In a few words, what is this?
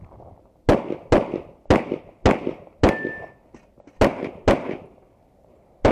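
pistol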